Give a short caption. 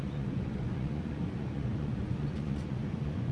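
Steady cabin noise inside an Airbus A321 airliner on descent, heard from a window seat over the wing: the jet engines and airflow make an even, low-pitched noise with a faint steady hum over it.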